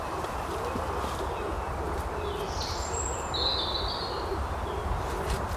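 Birds calling in woodland: faint low calls through the middle and two short high calls about two and a half and three and a half seconds in, over a steady low rumble.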